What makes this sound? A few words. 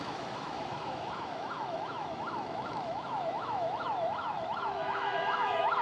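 ambulance siren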